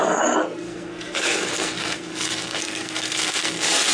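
Thin plastic bag of pork lard rustling and crinkling as it is handled and squeezed out over flour, in irregular bursts that grow busier toward the end. A faint steady low hum runs underneath.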